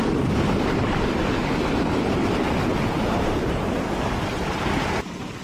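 Sea surf washing loudly, with wind buffeting the microphone; the noise eases slowly, then drops off suddenly about five seconds in.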